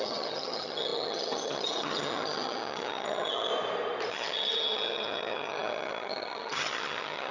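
Volleyball play in a large echoing hall: a few sharp ball hits and short high squeaks of shoes on the court, over steady voices and crowd chatter. The loudest hit comes near the end.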